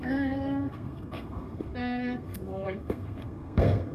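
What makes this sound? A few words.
basketball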